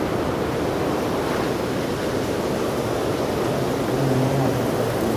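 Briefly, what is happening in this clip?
Steady rushing noise like wind, even throughout with no distinct knocks or calls.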